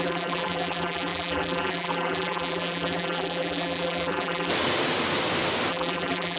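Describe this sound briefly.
Steady, loud din of spinning-mill machinery running together on the mill floor: an even rushing hiss with a faint steady hum underneath.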